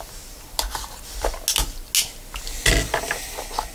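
Trading cards and a small cardboard card box handled by hand on a table: a scatter of sharp clicks and taps, the loudest a little past two seconds in, with a duller knock just before three seconds.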